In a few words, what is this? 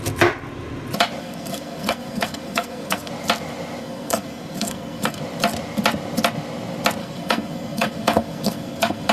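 knife chopping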